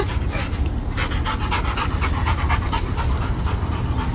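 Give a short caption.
A dog panting quickly and steadily.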